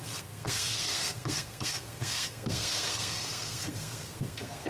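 Light rubbing and brushing noises broken by several soft knocks, the sharpest about two and a half seconds in.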